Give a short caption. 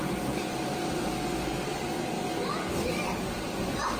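Electric blower of an inflatable bounce house running steadily with a faint whine, keeping it inflated.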